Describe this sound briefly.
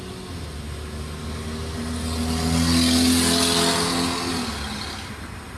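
A motor vehicle passing by.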